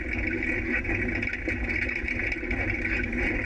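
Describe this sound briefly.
Off-road vehicle's engine running steadily as it drives along a dirt track, heard from an onboard camera.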